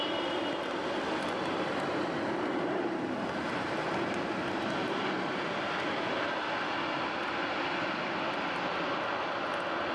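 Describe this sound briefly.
Boeing 777's twin jet engines, a loud steady roar as the airliner rolls fast along the runway.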